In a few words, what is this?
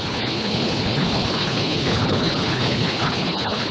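ocean waves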